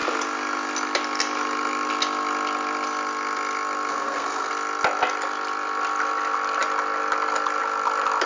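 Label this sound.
coffee machine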